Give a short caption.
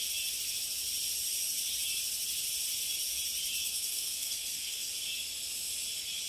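Steady, high-pitched chorus of summer insects chirring.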